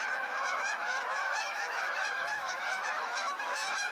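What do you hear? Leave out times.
A large flock of Canada geese honking continuously, many calls overlapping, as they take off from water and fly off.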